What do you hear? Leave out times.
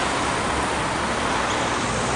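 Road traffic: cars driving past at a steady level, tyre and engine noise.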